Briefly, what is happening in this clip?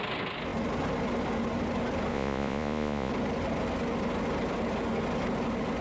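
Komatsu bulldozer's diesel engine idling steadily.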